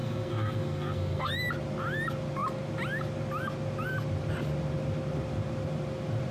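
Newborn English bulldog puppies squeaking and whimpering in their sleep: a run of about eight short, high squeaks that rise and fall in pitch, between about a half and four seconds in, over a steady faint hum.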